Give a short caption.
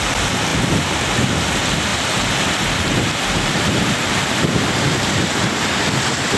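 Small waves breaking and washing up the shallows in a loud, steady rush, with wind buffeting the microphone as a low rumble.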